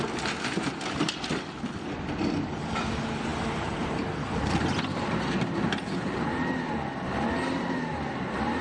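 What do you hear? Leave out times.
Heavy machinery working.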